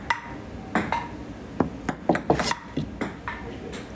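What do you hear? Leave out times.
Table tennis rally.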